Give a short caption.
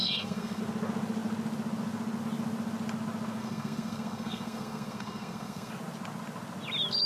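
Minibus engine idling steadily, a low even hum.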